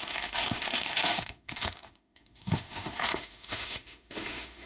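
Cardboard blaster box being torn open and its foil-wrapped trading card packs pulled out and handled, giving irregular crinkling and tearing in short bursts, with a brief pause about two seconds in.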